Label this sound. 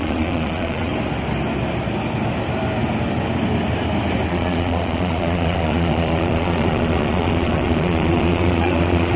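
diesel locomotive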